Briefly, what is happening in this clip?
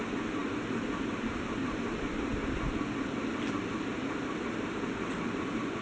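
Steady room noise: an even hum and hiss that does not change.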